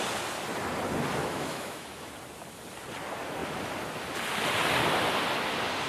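Ocean surf washing in, a hiss of waves that swells and fades in slow surges, with some wind.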